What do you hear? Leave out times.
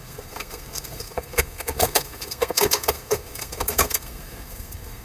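Plastic wire-harness connectors being worked loose and unplugged from a sewing machine's circuit board.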